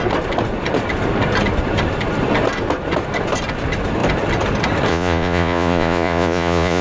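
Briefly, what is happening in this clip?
Steam locomotive 'Spreewald' running along the track: a steady rumble of the turning wheels and motion work, with scattered sharp clicks and knocks.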